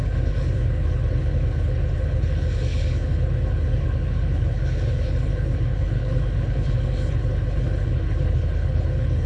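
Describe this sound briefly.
Stationary edge belt sander running with a steady low hum.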